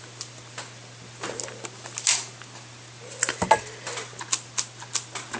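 Light, scattered tapping and clicking of a dye ink pad being tapped onto a stamp and the stamp being handled and pressed, with one sharp click about two seconds in and a quick cluster of knocks around four seconds.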